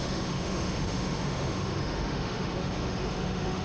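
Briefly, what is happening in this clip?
Injection moulding machine running in production on a 16-cavity bottle-cap mould: a steady mechanical drone with a low hum.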